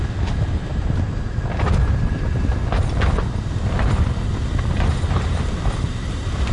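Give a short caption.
Strong wind buffeting a tent, a heavy rumble with the fabric flapping and snapping in gusts.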